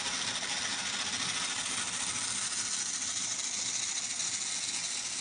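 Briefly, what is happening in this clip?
Merkur construction-set model of a single diesel-engine cylinder running, with its crankshaft, camshaft, pushrods, rocker arms and valves turning over in a steady mechanical rattle.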